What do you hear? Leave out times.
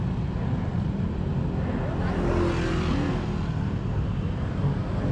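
Road traffic: cars and motorbikes going by in a steady, loud rumble, with a couple of brief faint tones over it.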